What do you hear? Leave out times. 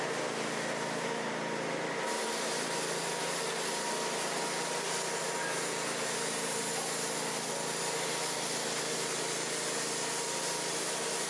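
Steady, unbroken drone of running machinery, an even rushing noise with several low humming tones held throughout.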